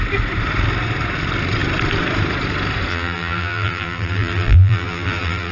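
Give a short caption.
Racing kart's engine running under load on an ice track, heard onboard, its pitch rising and falling with the throttle over a steady rush of wind and tyre noise.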